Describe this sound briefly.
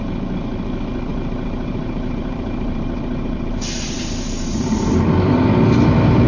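Bus engine running, heard from inside the passenger cabin.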